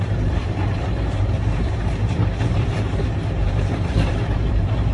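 Steady low background rumble, like distant traffic or a running fan, with no clear events in it.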